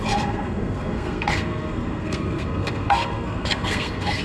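Sliced garlic tipped from a small bowl into oil in a non-stick frying pan and stirred with a wooden spatula: scattered clinks and scrapes of bowl and spatula against the pan, the sharpest about three seconds in, over a steady low rumble.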